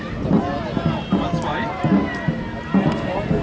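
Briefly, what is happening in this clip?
Many voices shouting and cheering at a dragon boat race.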